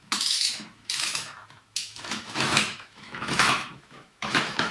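A cardboard box being handled and shifted on a wooden table: a series of about six short scraping and rustling noises.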